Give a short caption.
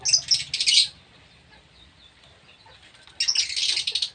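Cockatiels in an aviary fluttering their wings around a seed dish.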